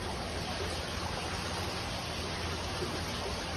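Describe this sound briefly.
Saltwater aquarium's water circulation: a steady trickle and rush of moving water, with a low steady hum underneath.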